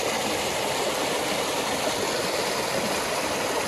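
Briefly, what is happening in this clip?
Small waterfall and stream rushing steadily, an even hiss of running water.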